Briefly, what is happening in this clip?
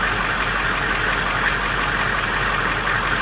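Humvee's V8 diesel engine idling steadily.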